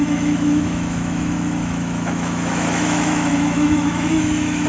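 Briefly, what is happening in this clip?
An engine running steadily at a constant speed, giving a level low hum.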